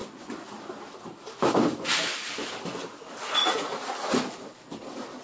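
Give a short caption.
Clunks and rattles from a partly stripped bicycle frame and loose parts being handled on the floor, with a handful of sharp knocks.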